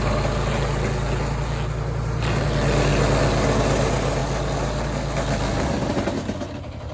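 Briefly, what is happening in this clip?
Walk-behind stump grinder's petrol engine running under load while its toothed cutting wheel grinds a tree stump into chips: a steady engine hum under coarse, noisy chipping.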